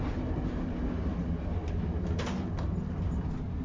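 VIA Rail's Canadian passenger train running at speed, heard from the stainless-steel vestibule between cars: a loud, steady rumble of wheels on track with scattered sharp clacks and knocks, the loudest about two and a half seconds in.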